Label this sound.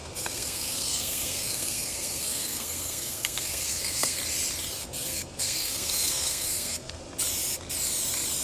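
spray paint can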